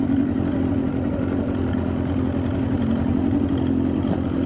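Small boat's outboard motor running at a steady speed, an even drone that holds without change.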